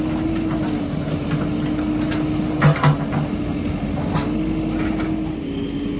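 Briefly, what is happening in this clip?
JCB backhoe loader's diesel engine running under load, its pitch stepping up and down as the digger arm works. Several sharp knocks and clatters of the bucket against rubble and broken bricks.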